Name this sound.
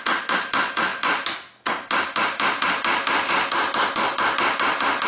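hammer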